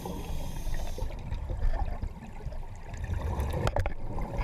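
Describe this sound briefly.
Underwater sound of a scuba diver breathing on an open-circuit regulator: exhaled bubbles gurgling and rumbling in swells, with scattered sharp clicks.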